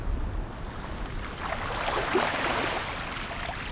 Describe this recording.
Waves and tides, Small beach, Zoom H6 + Rode NT4